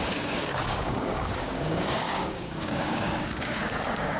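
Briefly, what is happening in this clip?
Large 4x4 SUV's engine revving hard under load as its wheels spin through snow and sand, tyres throwing up grit with a hissing spray.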